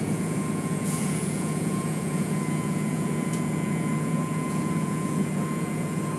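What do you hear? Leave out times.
Automatic tunnel car wash running: water spraying and soapy cloth curtains and brushes sweeping over the car, over a steady low machinery hum with a faint high whine.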